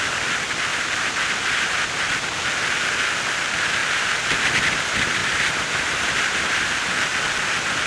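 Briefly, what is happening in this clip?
Steady rush of wind noise from a car driving at speed along an open road.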